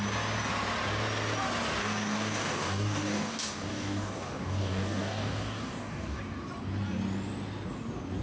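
Big-rig trucks rolling past close by with their diesel engines running, and a sharp air-brake hiss about three seconds in. Low steady tones sound on and off over the rumble.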